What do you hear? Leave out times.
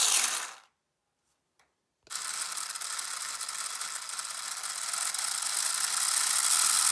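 Small DC motors of a homemade cardboard biplane's mock five-cylinder radial engine whirring as they spin.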